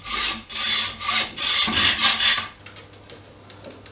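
Hand hacksaw cutting a metal bar held in a bench vise: about six quick back-and-forth strokes that stop a little under three seconds in. A few faint clicks follow.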